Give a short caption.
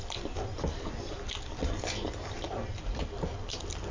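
A person chewing and crunching crispy fried pork belly (lechon kawali) and rice, with many scattered sharp crunches.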